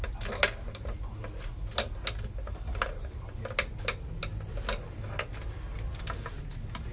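Irregular light clicks and taps, one or two a second, over a low steady hum.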